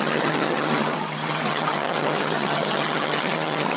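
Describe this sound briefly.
Small sea waves lapping close by, with wind blowing on the microphone.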